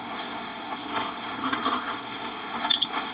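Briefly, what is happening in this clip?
Lovebirds in a nest box with newly hatched chicks: soft rustling and scratching in wood-shaving bedding.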